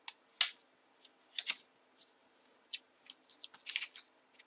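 Paper envelope crinkling and crackling as it is torn open and unfolded by hand, in short sharp crinkles with the loudest just under half a second in and again around one and a half and three and a half seconds in.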